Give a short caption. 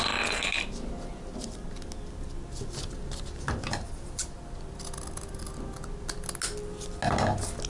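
Small craft scissors snipping through painted watercolour paper in a few separate cuts, with sharp blade clicks and the paper rustling as it is handled.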